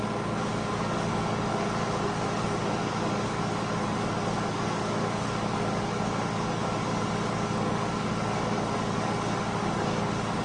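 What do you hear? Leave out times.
Cessna 310's twin piston engines running at low power on the ground, a steady, unchanging hum heard inside the cabin.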